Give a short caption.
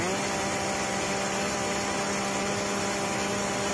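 Freshly rebuilt Stihl MS 381 two-stroke chainsaw on a test run.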